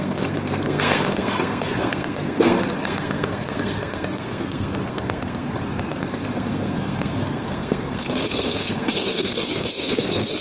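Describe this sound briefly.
Hamster gnawing and scratching at the wall of its enclosure.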